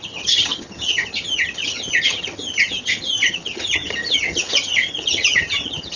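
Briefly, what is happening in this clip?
A brood of chicks and ducklings peeping nonstop.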